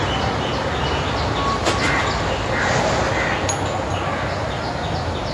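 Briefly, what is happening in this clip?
Steady low background noise with faint bird calls repeating now and then, and a few faint clicks.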